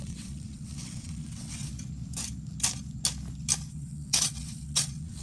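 Garden hoe chopping into soil: sharp strikes at about two a second, starting about two seconds in, over a steady low hum.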